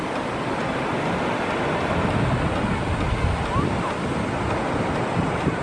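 Small ocean waves breaking and washing up a flat sandy beach, with wind buffeting the microphone in a gusting low rumble.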